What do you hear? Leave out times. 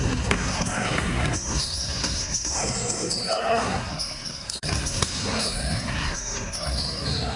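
Basketball bouncing on a gym's hardwood floor during play, among players' unclear calls and shouts, with the echo of a large hall.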